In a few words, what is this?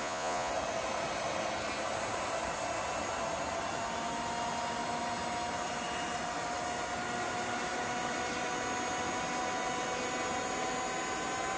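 centrifugal compressor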